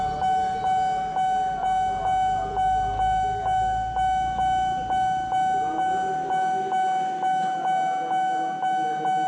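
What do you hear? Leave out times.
Railway level-crossing warning bell ringing on one steady high tone in an even, repeating pulse.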